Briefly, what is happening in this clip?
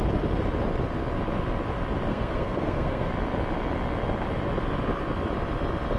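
Quad City Challenger II ultralight's engine and propeller running steadily in level flight, heard from inside the cockpit as a loud, even drone.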